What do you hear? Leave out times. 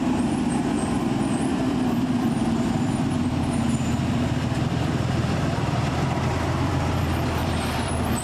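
Scania P380 heavy truck's diesel engine running as the tractor and its crane-laden low-bed trailer come down a steep hill and pass close by, with tyre and road noise.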